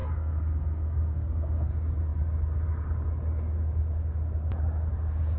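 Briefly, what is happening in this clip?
Steady low rumble.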